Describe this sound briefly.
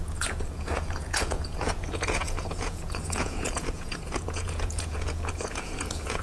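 Close-miked chewing and biting of mouthfuls of rice and stew, a dense run of short wet clicks and smacks from the mouth, with a low steady hum underneath.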